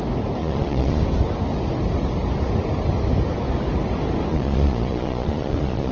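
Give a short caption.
Sea breeze buffeting the microphone, a steady low gusting noise, with ocean surf washing beneath it.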